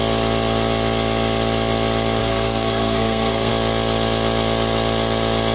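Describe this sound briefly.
King Canada Flex Air 20-gallon air compressor running steadily, its pump filling the tank from empty.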